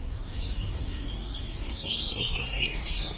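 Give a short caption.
A songbird singing.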